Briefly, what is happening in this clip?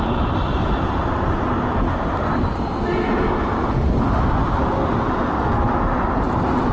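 Steady rush of wind and road noise from riding an electric scooter through city traffic.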